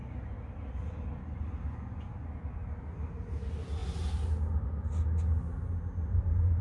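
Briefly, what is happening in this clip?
Outdoor road-traffic noise: a steady low rumble.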